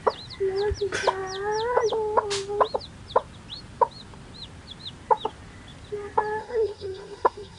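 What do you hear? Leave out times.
Baby chicks peeping over and over in short, high, downward-sliding peeps.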